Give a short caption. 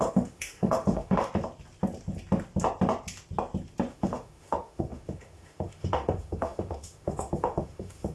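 Wooden spoon beating thick crêpe batter in a bowl.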